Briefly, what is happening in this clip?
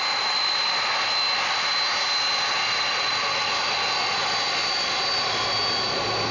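Twin jet engines of a Boeing 767-200 running at taxi power as the airliner rolls past: a steady high whine over a hiss.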